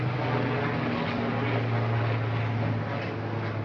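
A loud, steady engine drone with a constant low hum, easing off a little near the end.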